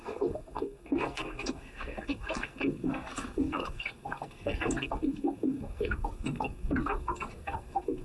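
Irregular small knocks and clicks around a small aluminium fishing boat, several a second, over a low wind rumble.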